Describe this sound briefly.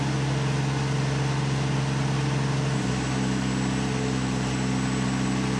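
A remote-controlled tracked demolition mini breaker's engine running steadily while driving its hydraulics as the boom unfolds.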